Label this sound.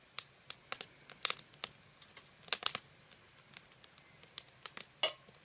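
clicks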